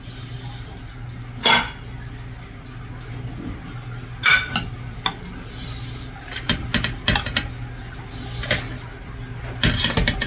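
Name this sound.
measuring cup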